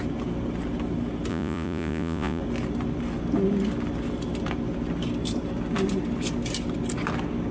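A banana leaf being warmed over a gas burner in metal tongs: scattered light clicks and crackles over a steady low hum, the clicks coming more often in the second half.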